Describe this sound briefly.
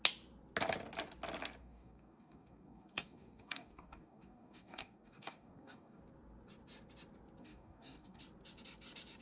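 Ohuhu art marker tip stroking and scratching across paper in repeated strokes. A few clicks and knocks sound in between.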